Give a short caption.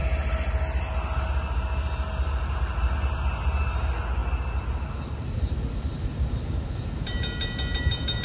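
A freight train rumbling past and fading away.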